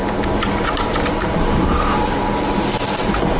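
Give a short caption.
Computer keyboard being typed on: a few scattered keystrokes.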